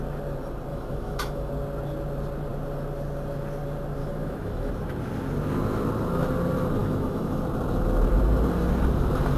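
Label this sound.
bus engine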